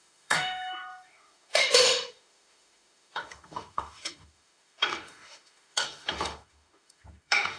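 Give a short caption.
Metal pan lid knocking and ringing as it is handled.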